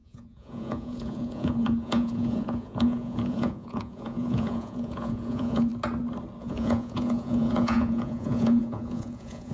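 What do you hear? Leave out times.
Electric meat grinder running with a steady hum as its auger crushes a crunchy puffed candy bar, with irregular cracks and crackles of the breaking candy.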